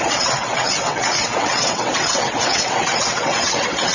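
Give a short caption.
Drywall-screw heading and thread-rolling machines running, a fast, even rhythm of metallic clacking as the screw blanks are struck and rolled, with screws clinking.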